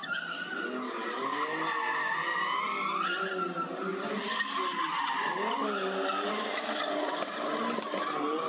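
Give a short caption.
Two drift cars, a Nissan GT-R and a Toyota Supra, sliding in tandem: engines revving up and down in repeated rises and falls of pitch, with tyres squealing and skidding on the asphalt.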